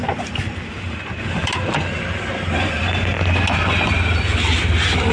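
Scattered sharp clicks and knocks from plastic dashboard trim and wiring being handled inside a car, over a steady low hum.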